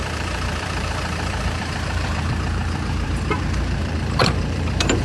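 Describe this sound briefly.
Hino Dutro truck's engine idling with a steady low pulsing hum.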